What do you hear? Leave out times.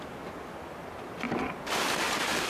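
Plastic bag of breadcrumbs crinkling as battered fish and prawns are shaken inside it to coat them.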